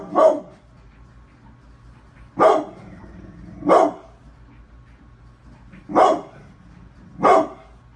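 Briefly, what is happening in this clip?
Pit bull barking.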